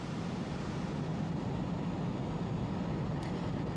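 Steady rumble and hiss at a burning house as firefighters play a hose stream onto the flaming roof, growing slightly louder.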